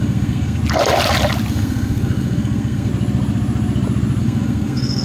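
A brief splash of river water about half a second in, over a steady low hum, with a short high chirp near the end.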